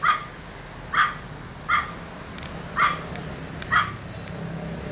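Miniature pinscher barking: five sharp barks about a second apart.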